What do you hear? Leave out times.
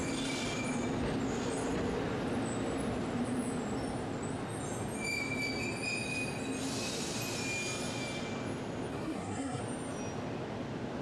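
JR 115-series electric multiple unit pulling into a station, running with a steady rumble. High-pitched squeals come and go, with several short hisses.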